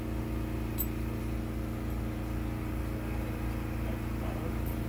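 Steady low mechanical hum, like an idling engine or motor running nearby, with one light click about a second in.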